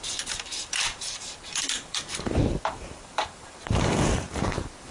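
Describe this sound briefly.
Handling noise from a fiberglass vertical antenna being twisted by hand to join its top section to the lower section: scattered sharp clicks and taps.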